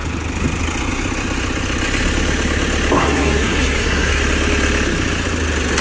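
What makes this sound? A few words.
telehandler engine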